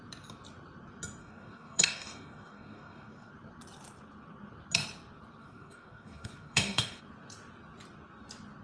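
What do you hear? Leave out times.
Metal fork and spoon clinking and scraping against a ceramic plate during a meal.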